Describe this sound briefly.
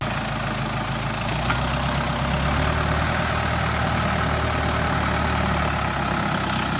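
Tümosan 8085 tractor's diesel engine running as it pulls a trailer through mud, its engine speed shifting a few times.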